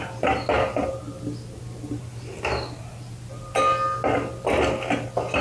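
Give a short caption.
Steel spoon clinking and scraping against a stainless steel pan while turning jalebis in sugar syrup: light taps with a short metallic ring.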